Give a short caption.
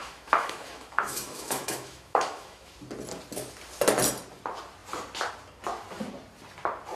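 Table being set: cutlery and a plate are put down on a table, giving an irregular run of light clinks and knocks.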